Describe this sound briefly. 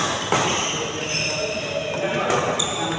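Badminton rackets striking the shuttlecock during a doubles rally: short, sharp hits that echo in a large hall, with people's voices going on in the background.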